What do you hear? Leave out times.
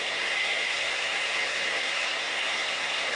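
Old electric hand mixer running steadily, its beaters whipping egg whites into a foam in a stainless steel bowl.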